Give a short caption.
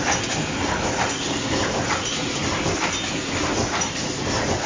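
Multi-station cold forging forming machine (bolt former) running, a steady metallic clatter with regular knocks as it heads rivets.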